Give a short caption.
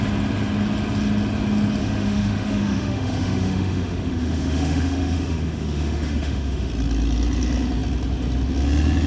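Caterpillar D6R XL bulldozer's diesel engine running under load as the dozer pushes soil with its blade.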